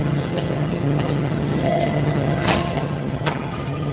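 Steady low hum of a large lobby's room tone, with a few sharp knocks and rustles of the handheld camera being moved.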